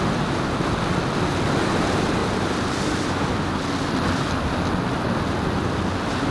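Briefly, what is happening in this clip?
Hype Edge 540 RC aerobatic plane in flight, heard from its onboard camera: a steady rush of wind over the microphone.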